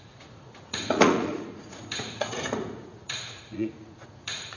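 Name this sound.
electric fence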